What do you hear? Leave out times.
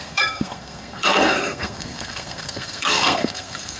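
A metal spatula scrapes and knocks against a large steel wok as noodles and vegetables are stir-fried, over a low sizzle of frying.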